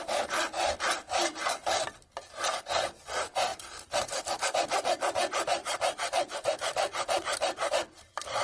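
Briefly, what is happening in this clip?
A flush-cut pull saw cuts through the bottom of a wooden door jamb in quick, even strokes, its blade riding flat on a tile as a height guide.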